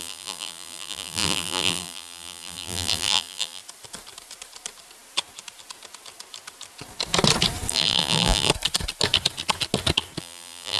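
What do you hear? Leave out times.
Keystrokes on a small wireless Logitech keyboard, heard through a dynamic microphone with noise suppression on, which keeps them faint.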